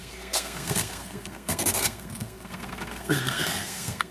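Plastic scraping and rubbing in three short bursts as an HID bulb is pushed and twisted into the socket of a pickup headlight housing, its prongs being worked into place with some force.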